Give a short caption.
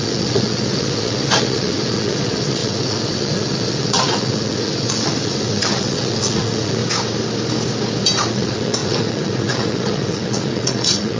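Spices being spooned into a pan and stirred on a gas stove: scattered light metal clicks and clinks of a small spoon against spice containers and the wok, over a steady kitchen hum.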